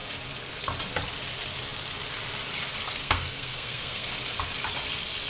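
Thin slices of marinated chicken breast frying in oil in a nonstick frying pan: a steady sizzle, with a few light knocks as a silicone spatula works the pan.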